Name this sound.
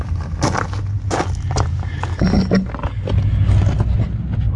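hot tub pump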